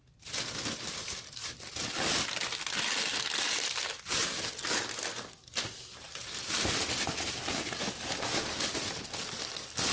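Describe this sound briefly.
Thin plastic carry-out bag crinkling and rustling in irregular stretches as hands rummage in it and pull food containers out, with short pauses between handlings.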